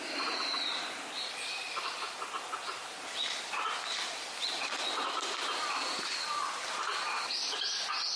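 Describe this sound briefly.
Several small birds calling: thin, high whistled notes and short chirps.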